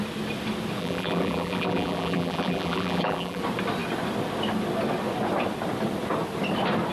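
Underground coal-mine machinery running with a steady low hum and rumble, overlaid by irregular metallic clanks and knocks.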